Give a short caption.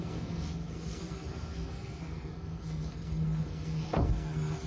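A steady low hum in a car.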